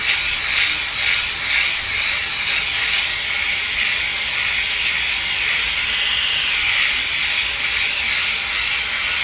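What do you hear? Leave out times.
Flawless Legs battery-powered electric leg shaver running, a steady high-pitched whirring hiss as its rotary head glides over the skin of a leg.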